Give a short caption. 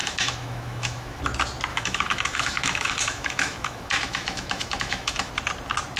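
Typing on a computer keyboard: quick, uneven runs of key clicks.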